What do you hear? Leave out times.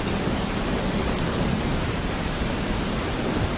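Steady rain falling, with thunder.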